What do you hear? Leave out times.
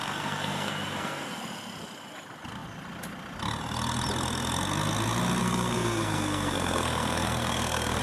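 Kubota M6040SU tractor's diesel engine running steadily while pulling a disc plough through wet paddy mud.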